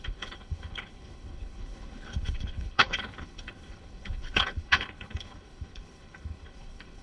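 A fluke flopping and slapping on a fiberglass boat deck, with light clatters of hook and line: a few sharp slaps, the loudest about two and a half and four and a half seconds in, over a low rumble.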